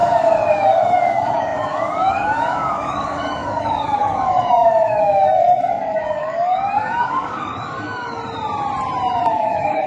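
Sirens of a convoy of police pickup trucks: at least two sirens wailing out of step, each rising and falling slowly over a few seconds.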